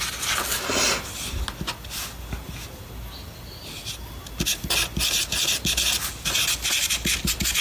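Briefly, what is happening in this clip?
Felt-tip Sharpie marker writing on paper: clusters of quick scratchy strokes, with short pauses between words.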